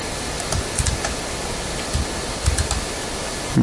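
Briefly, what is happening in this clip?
Scattered faint clicks from a Lenovo ThinkPad laptop's keyboard and touchpad buttons as a command is copied and pasted into a terminal.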